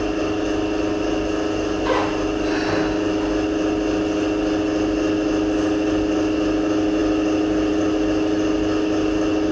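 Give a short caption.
A steady, unchanging machine hum.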